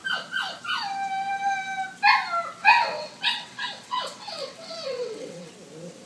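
Cocker spaniel puppy whining and crying, alone in his crate: a string of short falling whines, one long held whine, then two louder cries about two and a half seconds in. More falling whines follow, sinking lower and fading near the end.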